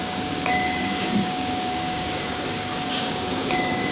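A small bowl bell rings faintly with a clear, sustained two-note tone. It is struck twice, about two-thirds of a second in and again near the end, and each strike renews the ring. It is the signal closing a period of silent meditation.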